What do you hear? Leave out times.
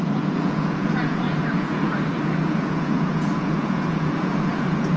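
Steady low hum inside a Montreal Metro Azur (MPM-10) car as the train comes into and stands at a station, with passengers' voices in the background.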